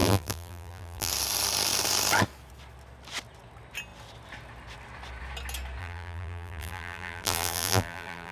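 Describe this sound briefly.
A stick-welding arc is struck on steel again and again from a homemade welder built from a fridge compressor motor's stator. It gives about eight short crackling, sizzling bursts.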